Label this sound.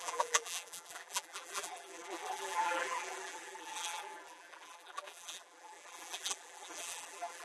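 workshop handling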